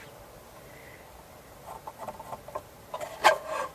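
Wood being handled on a table saw's steel top: a wooden ruler lifted off a board and the board shifted, giving a few soft taps and scrapes in the second half, the loudest a brief scrape a little after three seconds. The saw is not running.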